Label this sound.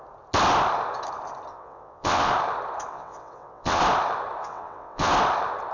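pistol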